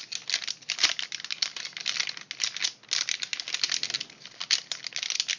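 Plastic packaging crinkling and crackling as hands open and handle it, a small clear bag and then a silvery anti-static bag holding a circuit board, with sharper cracks about a second and a second in.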